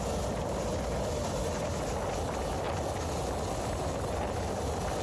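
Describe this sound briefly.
Trane 90-ton rooftop unit running, heard from inside its air-handling section: the steady rush and hum of the belt-driven centrifugal supply blower and its motor, loud and unchanging.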